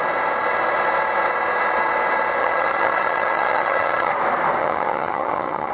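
Metal lathe running with its chuck spinning: a loud, steady mechanical whine made of several even tones. About four seconds in, the higher tones stop and the sound changes.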